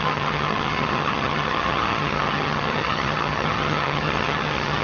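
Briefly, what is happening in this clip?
JR West 207 series 1000 subseries (renewed) electric train running along the line, recorded from on board.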